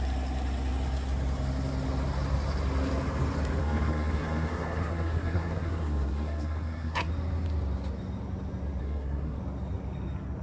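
A vehicle engine running with a steady low hum, its pitch shifting a little and easing off near the end. There is a brief rising squeak about seven seconds in.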